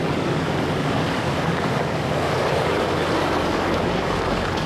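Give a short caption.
Off-road trucks, a lifted Toyota 4Runner among them, driving past one after another on a dirt trail: engines running and tyres on the dirt, building as the lead truck passes close.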